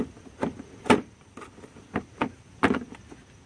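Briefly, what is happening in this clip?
Hard plastic cover plate on a BMW E36's front end being worked loose by hand: irregular clicks and knocks as its tabs and clips are pried free.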